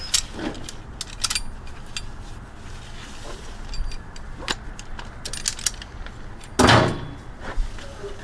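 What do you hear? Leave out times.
Metal hookup hardware on a tow truck's wheel lift and frame forks being handled: repeated sharp metallic clinks and rattles.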